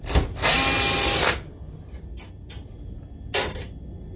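Cordless drill-driver running for about a second, driving out a screw from the projector's sheet-metal frame. A shorter burst of noise follows about three and a half seconds in.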